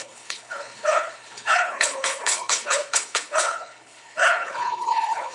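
A dog barking and yipping repeatedly, with a quick run of about eight sharp barks some one and a half seconds in.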